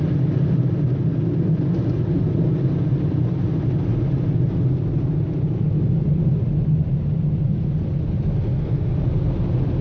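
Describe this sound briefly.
Car wash air dryers blowing hard on the van.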